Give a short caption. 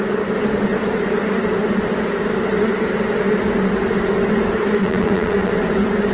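Carniolan honeybees buzzing close around a phone set inside the hive.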